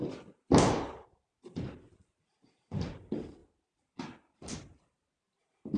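About eight sharp thuds and slaps at an uneven pace, the loudest about half a second in, each dying away within a fraction of a second: impacts from a martial artist's stamping footwork and strikes during a Tai Chi Praying Mantis kung fu form.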